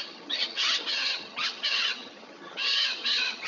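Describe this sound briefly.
Peach-fronted parakeets squawking.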